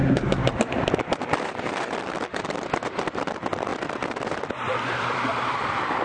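Exhaust of a lowered BMW F30 3 Series popping and crackling as it drives alongside, a rapid irregular string of sharp pops. A rush of wind and road noise grows near the end.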